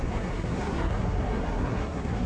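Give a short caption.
Sky Eye RC plane's electric motor and propeller whining at a steady pitch, heard from the onboard camera.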